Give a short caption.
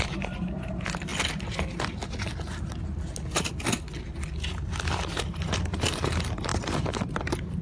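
Handling noise from unpacking: paper and plastic packaging crinkling and rustling.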